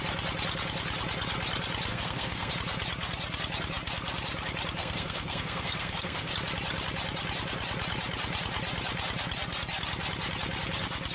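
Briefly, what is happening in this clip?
Small motor driving a miniature model rice thresher through a rubber belt, running steadily with a fast, even pulse and a low hum.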